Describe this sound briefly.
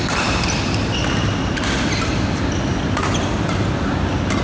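Badminton rackets striking shuttlecocks in a front-court net drill.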